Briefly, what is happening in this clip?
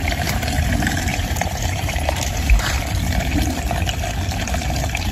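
Distant train horn held as a long, faint steady tone, over a soft hiss of trickling water.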